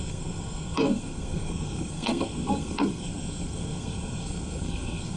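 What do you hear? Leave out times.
Wooden spatula knocking against a nonstick pan of semai simmering in milk.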